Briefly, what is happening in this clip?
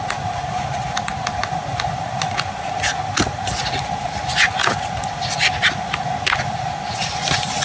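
Paper and card being handled: an album photobook's pages flipped and stiff cards and plastic wrap shifted, in scattered light taps, clicks and rustles. A steady faint tone hums underneath.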